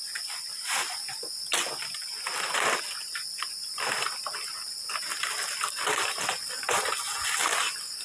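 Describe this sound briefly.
Dry bamboo poles and dead sticks being dragged and gathered for firewood, cracking and clattering, with rustling in dry grass and leaves. Night insects chirr steadily underneath.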